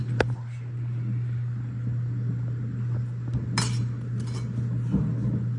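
A metal round cutter clinking against a plate as bread is pressed into circles: a sharp clink about half a second in and another near four seconds in, with a few lighter taps. A steady low hum runs underneath.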